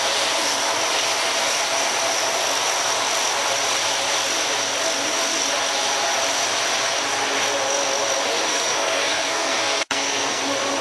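C-130 Hercules' four Allison T56 turboprop engines running loud as the aircraft rolls along the runway: a steady rush of propeller noise with a high whine on top. The sound cuts out for an instant near the end.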